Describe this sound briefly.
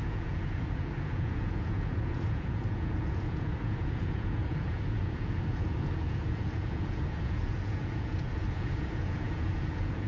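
Steady low rumble of road and engine noise heard from inside a moving vehicle, its tyres running on a wet road.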